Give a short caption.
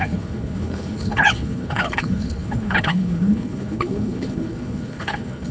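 Small clicks and light knocks of metal parts being handled as a new impeller is worked onto an outboard's driveshaft to find the keyway, with a faint wavering low hum underneath.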